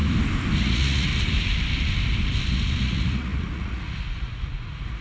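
Wind buffeting a handheld action camera's microphone in paragliding flight: a heavy low rumble throughout, with a stronger rushing hiss from about a second in until past three seconds.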